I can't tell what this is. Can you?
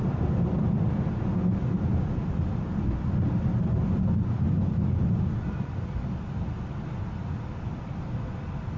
Soundscapes > Urban
Thunder on a rainy afternoon, outer town
Thunder recorded in Piacenza, Italy during a rainy afternoon in late spring 2025. Recorded with a cheap Sony ICD-UX300 audio recorder as a test.
thunder, italy, storm, piacenza, rainstorm, rain, pioggia, lightning, field-recording, tuono, weather, italia